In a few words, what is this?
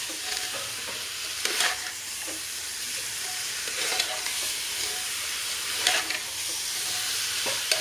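frying food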